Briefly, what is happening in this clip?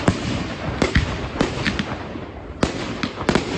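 A fireworks display.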